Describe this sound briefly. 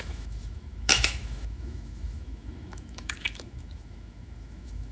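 Thin plastic lid snapping and crackling as it is peeled off a compartmented tray of store-bought slime.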